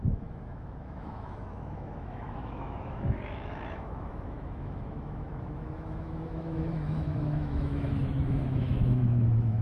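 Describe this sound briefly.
Street traffic with a motor vehicle's engine passing close.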